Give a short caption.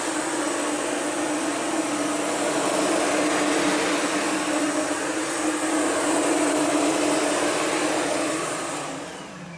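SEBO Dart commercial upright vacuum cleaner running steadily on a hard floor, a constant motor hum under the rush of suction, growing louder in a few swells.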